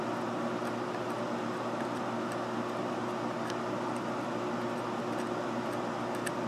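A steady mechanical hum runs throughout. Over it come a few faint ticks of an X-Acto knife blade scraping alkaline battery-leak corrosion off a circuit-board pad, one about three and a half seconds in and one near the end.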